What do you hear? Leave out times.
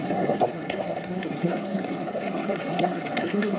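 Underwater-style ambience: a loud, dense low rumbling wash of water noise, with a few slow sliding tones in it.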